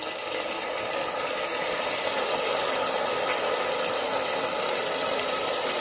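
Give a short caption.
Washed raw rice sizzling in hot ghee in a pressure cooker: a steady crackling hiss as the wet grains hit the fat.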